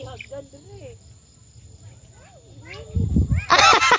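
Steady high-pitched drone of crickets or similar insects in vegetation, with faint wavering voices. Near the end a low rumble comes, then a loud, rapidly repeating pulsed call begins at about five pulses a second.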